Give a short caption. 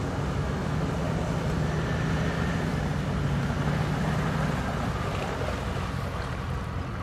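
Land Cruiser HDJ80's 4.2-litre straight-six turbodiesel working hard under load, with its 40-inch mud tyres churning and throwing up mud and water.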